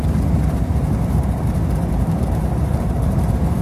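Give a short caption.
A motor vehicle running steadily with a low engine rumble.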